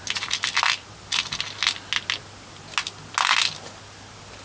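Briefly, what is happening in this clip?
Loose pearl beads clicking and rattling against one another in a tray as a strung necklace is pulled apart and its pearls drop among the pile.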